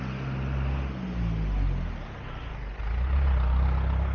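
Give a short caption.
Motor vehicle engine running close by on the street.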